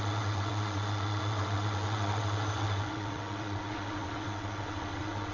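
Steady vehicle engine drone heard inside a bus, with a strong low hum and steady higher tones. It eases off somewhat about three seconds in.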